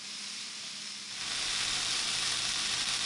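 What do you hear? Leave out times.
Diced sweet potatoes, onions and Granny Smith apples frying in a skillet, sizzling steadily.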